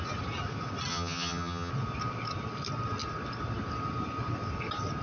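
A cat eating from a stainless steel bowl: irregular light clicks and clinks against the metal, over a faint steady high hum.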